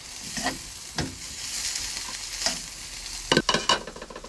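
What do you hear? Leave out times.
Squid pieces sizzling as they fry in oil in a frying pan.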